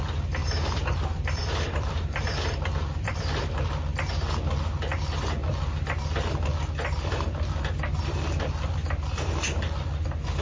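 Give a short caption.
Hydraulic floor jack pumped by its long handle under load, lifting a pickup truck by its rock slider: a run of mechanical clicks and creaks from the jack's pump and lift arm, stroke after stroke, over a steady low hum.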